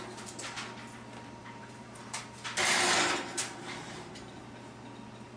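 A foil-covered metal baking pan put into an oven and slid onto the wire rack: light knocks, then one loud scraping clatter about halfway through. A steady low hum runs underneath.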